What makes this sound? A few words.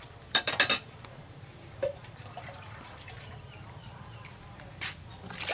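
pouring water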